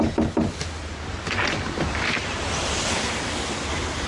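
Four quick knocks on a door in the first half-second, followed by a few fainter clicks and rustles over a steady hiss.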